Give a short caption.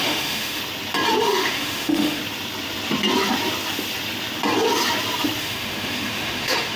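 Metal spoon stirring chicken karahi in a metal karahi over the flame: a steady sizzle of frying.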